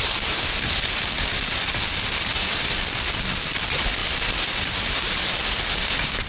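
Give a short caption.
Bean sprouts sizzling steadily as they are stir-fried in a hot steel wok, with the metal wok spatula scraping and clinking against the pan now and then.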